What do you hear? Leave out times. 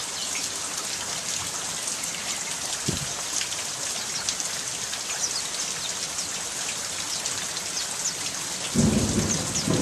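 Steady rain falling, with many small drop ticks.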